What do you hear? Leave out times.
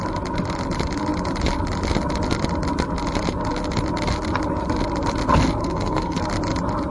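Bicycle riding along a trail, heard from a camera on the bike.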